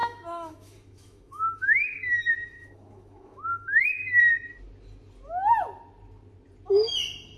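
Hill myna whistling: a short call, then two rising whistles that level off, a quick whistle that rises and falls, and another short call near the end.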